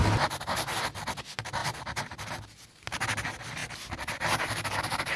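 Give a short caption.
Pencil scratching on sketchbook paper in short, irregular strokes as a drawing is sketched.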